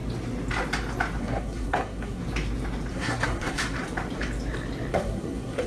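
Reef aquarium's circulating water dripping and trickling in short irregular drops over a steady low hum.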